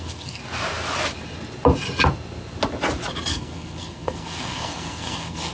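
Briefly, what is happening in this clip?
Cloth wiping sanding dust off a painted egg cutout: soft, repeated rubbing swishes.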